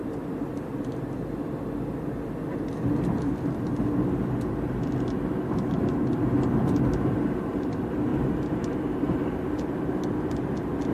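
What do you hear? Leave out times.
A car driving at road speed, heard from inside the cabin: steady engine and tyre noise on concrete pavement.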